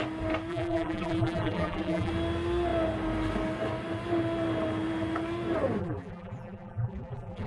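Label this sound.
immersion blender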